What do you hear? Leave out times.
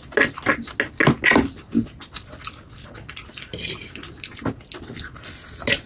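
Close-up eating sounds of two people chewing chow mein noodles and fried chicken: irregular wet chewing, lip smacks and short clicks.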